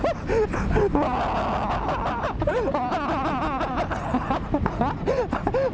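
Riders' voices shrieking and laughing, wobbling in pitch, over the steady rumble of a wheelbob running down the bobsleigh track.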